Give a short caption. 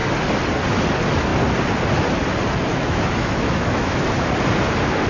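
Steady rush of wind over the camera microphone on a motorcycle riding at highway speed, mixed with road noise, with no clear engine note.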